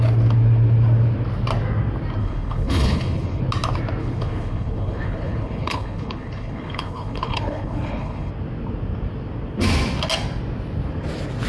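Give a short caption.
Handling sounds of a plastic Ethernet wall faceplate being pressed onto its box and screwed down: scattered small clicks, taps and scrapes.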